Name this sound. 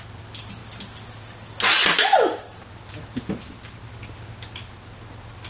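nail gun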